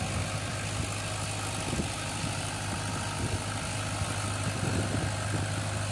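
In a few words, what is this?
tractor engine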